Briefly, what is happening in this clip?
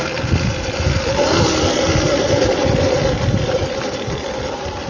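Electric dirt bike riding: a steady motor whine that wavers slightly with the throttle, over a low rumble.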